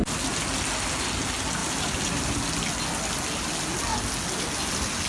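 Steady rain falling, an even hiss. It cuts in suddenly about a quarter second in, replacing a louder low rumble.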